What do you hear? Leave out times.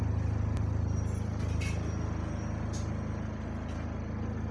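Bus engine heard from inside the passenger saloon: idling steadily.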